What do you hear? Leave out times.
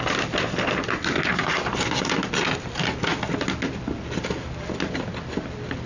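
Scissors cutting a paper sticker.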